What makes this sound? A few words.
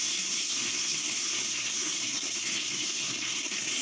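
frying oil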